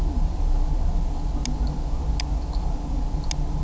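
Computer mouse buttons clicking, about five separate sharp clicks spaced irregularly over a steady low hum.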